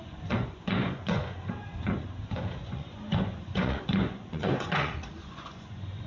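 Hands patting and pressing a round of dough flat on a floured table, a dozen or so uneven thumps that stop about five seconds in.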